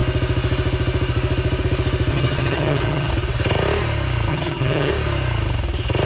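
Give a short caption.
Honda ADV160 scooter's single-cylinder engine running through a Burial Nexus RS NT aftermarket exhaust, a plain, steady fast pulse at idle.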